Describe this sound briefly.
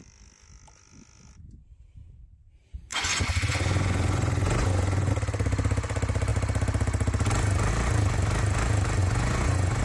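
Motorcycle engine being jump-started after sitting for weeks.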